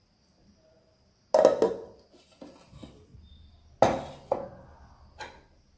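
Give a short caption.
Kitchen utensils knocking and scraping: a metal spoon and a glass cup striking and scraping a stainless-steel mixer-grinder jar as soaked tapioca pearls and urad dal are put in, about ten separate sharp clinks with softer handling between.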